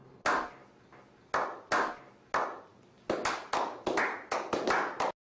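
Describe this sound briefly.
Slow clap by a small group of men.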